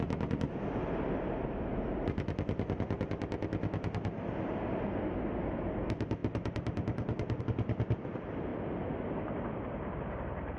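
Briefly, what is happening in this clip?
AH-64D Apache Longbow helicopter's twin turboshaft engines and rotor.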